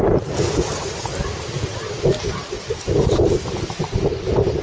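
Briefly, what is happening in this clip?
Wind gusting on the microphone: irregular rumbling buffets.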